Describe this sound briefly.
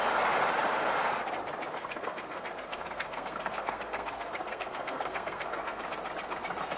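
A 15-inch-gauge miniature steam train passing close by, its coaches' wheels rushing loudly over the track.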